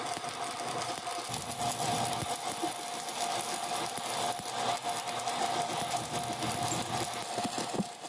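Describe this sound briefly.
Stick (arc) welding: the electrode's arc crackles and sizzles steadily alongside a steady high tone.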